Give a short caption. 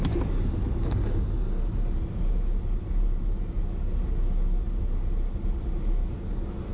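Car driving, heard from inside the cabin: a steady low rumble of engine and road noise.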